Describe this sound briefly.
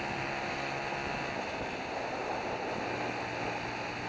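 Kart racing engine heard onboard at race speed. It is a World Formula Briggs & Stratton four-stroke, and its pitch climbs as it accelerates and dips as the driver lifts for the corners. Wind noise on the microphone runs underneath.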